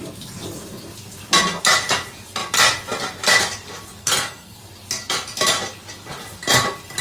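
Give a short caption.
Dishes and cutlery clattering at a kitchen sink while a tap runs.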